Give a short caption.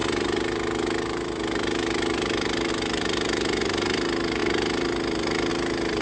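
Walk-behind snow blower's small engine running steadily under load as it cuts a path through deep snow and throws it from the chute.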